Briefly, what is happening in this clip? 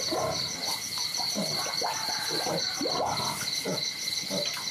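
Night insects trilling steadily with a fast, even pulse, with scattered short low sounds underneath.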